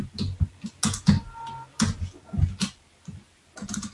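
Computer keyboard being typed on: a run of faint, irregular key clicks.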